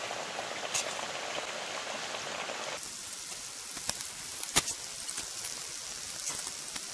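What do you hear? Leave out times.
Pot of oden simmering on a camp stove, a steady faint hiss, with scattered light clicks of chopsticks against a metal cup.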